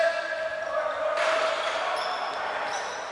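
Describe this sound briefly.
Basketball game play on a hardwood court in a large indoor gym: sneakers squeaking sharply and repeatedly on the floor as players cut and drive, with the ball bouncing.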